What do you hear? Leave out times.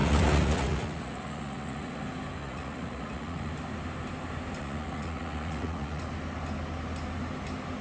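Heavy diesel engines running steadily, chiefly the Cat 320D excavator as it is loaded onto a flatbed truck.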